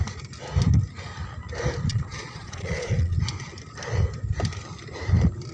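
A cyclist's hard, laboured breathing while straining up a steep climb, coming in even heaves about once a second, with low thumps on the same beat and scattered sharp clicks from the rocking bike.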